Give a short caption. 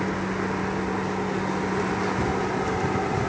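Machinery of a slanty snack production line running: a steady mechanical noise over a constant low electrical hum.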